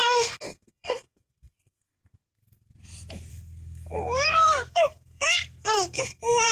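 Young baby fussing: short, high-pitched whiny cries, one at the start and then a run of them in the second half. A low steady hum sits underneath from about two and a half seconds in.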